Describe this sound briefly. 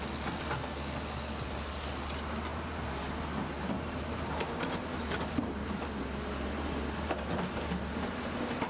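Heavy diesel machinery working: a Shantui SD13 crawler bulldozer and a hydraulic excavator running together as a steady low drone, with frequent small clanks and knocks from steel tracks and pushed stones.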